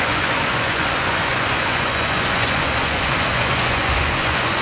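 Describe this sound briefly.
OO gauge model train running on the track: a ViTrains Class 37 diesel locomotive hauling a long rake of loaded open wagons, a steady noise of the locomotive's motor and many wagon wheels rolling on the rails.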